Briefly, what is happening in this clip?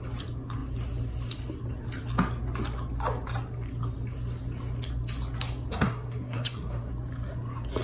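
A person eating chicken soup: chewing, with scattered sharp clicks of a spoon against a bowl. A steady low hum runs underneath.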